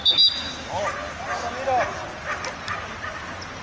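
German Shepherd dogs on leash yipping and whining, with a few high squeals in the first half-second and short rising-and-falling whines a second or two in.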